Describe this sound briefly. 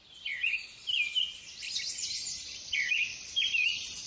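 Birds chirping.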